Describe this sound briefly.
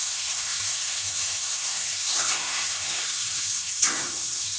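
Besan-coated potato fries deep-frying in hot oil, a steady sizzle.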